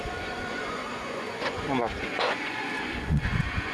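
1961 Ford Ranchero's 170 straight-six engine running steadily, a low rumble with a thin, steady high whine over it. The engine is running hot, with cooling problems the owner calls bad.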